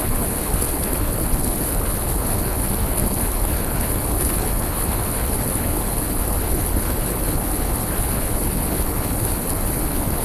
Soundscapes > Nature
250811 04h42 Albi Pratgraussals SE Lake - NT5o
2025, 81000, Albi, August, City, Early-morning, France, FR-AV2, Lake, Mono, night, NT5-o, NT5o, Occitanie, Omni, Park, Pratgraussals, Rode, Single-mic-mono, Tarn, Tascam